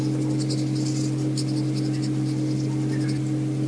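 Paintbrush bristles dabbing and stroking acrylic paint onto paper in short, scratchy strokes, several a second, over a steady low electrical hum.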